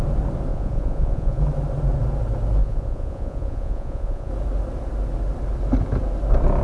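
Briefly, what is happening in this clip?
Low rumble of a car driving, heard from inside its cabin.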